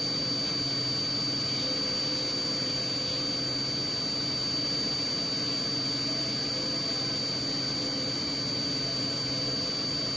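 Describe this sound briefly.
A 4-axis CNC milling machine cutting a pattern into a metal roller under flood coolant: the spindle and end mill run steadily with a constant high whine over a low machine hum.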